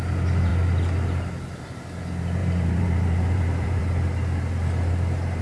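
A low, steady motor rumble that swells twice and drops away abruptly at the end.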